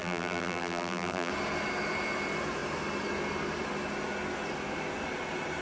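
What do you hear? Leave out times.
Robot vacuum cleaner running, a steady whirring hum with a thin, constant high whine.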